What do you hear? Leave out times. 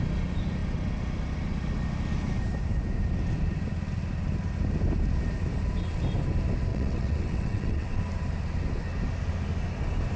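Motorcycle engine running steadily while riding, a low drone mixed with road and wind noise. Two louder rushes of noise come as other vehicles go by.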